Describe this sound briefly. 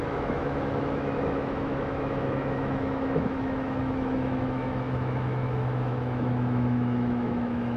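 JR East E131-600 series electric train heard from inside the motor car while running.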